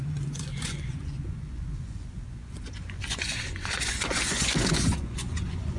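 Rustling and scraping of a handheld phone being moved about inside a car's cabin, louder for a couple of seconds near the end, with the sharpest scrape about four and a half seconds in.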